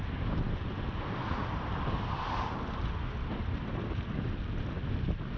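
Wind rumbling on the camera microphone of a moving bicycle, steady and heavy, with the noise of a passing motor vehicle swelling and fading in the middle.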